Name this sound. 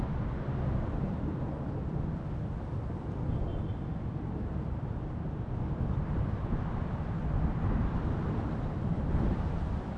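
motor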